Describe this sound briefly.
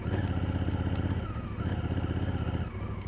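Honda Africa Twin's parallel-twin engine running under way.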